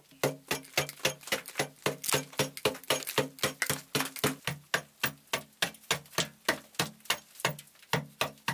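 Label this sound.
scraping tool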